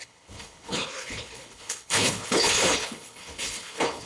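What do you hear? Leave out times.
Two men wrestling on a carpeted floor: scuffling and shuffling with heavy thuds of bodies landing. It starts quietly.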